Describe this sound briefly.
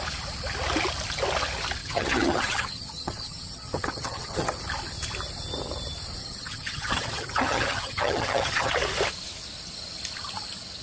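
Water splashing and sloshing in irregular spells, over a steady high shrill of insects.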